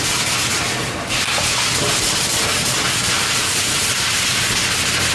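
A blending towel rubbing charcoal into drawing paper, a steady soft scratchy hiss with a brief break just over half a second in.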